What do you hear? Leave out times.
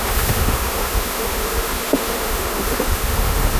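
Honey bees buzzing in a steady hum around an open hive.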